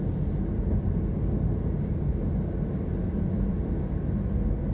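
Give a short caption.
Steady low rumble of a car driving along an open road: engine and tyre noise heard from inside the vehicle.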